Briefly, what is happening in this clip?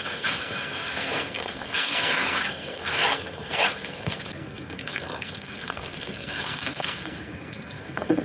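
Kitchen tap running steadily over leafy greens in a bowl in the sink.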